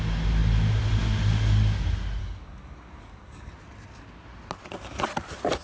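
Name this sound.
motor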